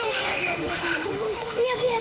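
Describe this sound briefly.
Young children's voices while playing in water: overlapping chatter and high-pitched calls.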